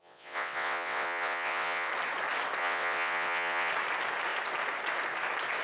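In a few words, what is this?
audience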